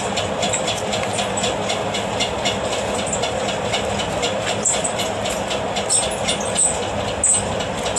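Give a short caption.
Fingers handling, folding and pressing corrugated cardboard pieces.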